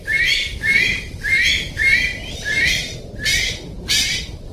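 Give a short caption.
Golden pheasant calling.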